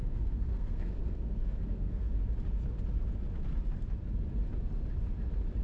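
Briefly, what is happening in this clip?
Steady low rumble of an Airbus A321neo cabin while the airliner rolls along the ground after landing: engine hum mixed with the undercarriage rolling on the pavement.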